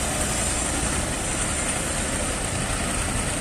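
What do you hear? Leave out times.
Construction-site noise: heavy machinery diesel engines running steadily with a low rumble, under a steady high hiss, with no distinct knocks or bangs.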